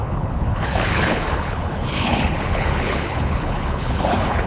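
Small waves washing up on a sandy beach, several soft swells of surf hiss about a second apart, over a steady low rumble of wind on the microphone.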